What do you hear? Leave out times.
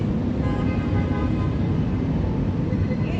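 Steady city traffic noise from the streets below, heard from high up.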